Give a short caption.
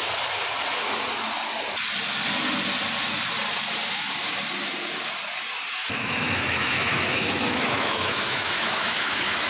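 Hornby OO-gauge Class 37 model locomotive running around the layout with its Mark II coaches.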